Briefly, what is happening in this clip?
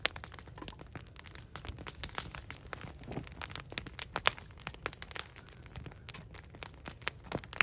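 Wood fire crackling, with many irregular sharp snaps.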